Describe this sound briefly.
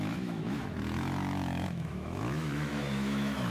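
Sport quad (ATV) engine revved hard again and again.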